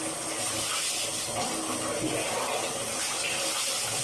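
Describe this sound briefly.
Water running and splashing as a pug is washed on a tiled shower floor.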